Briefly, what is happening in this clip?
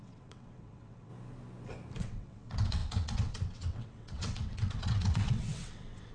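Computer keyboard typing.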